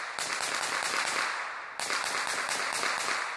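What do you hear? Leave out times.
GSG 522 .22 LR semi-automatic rifle fired rapid-fire to empty its magazine.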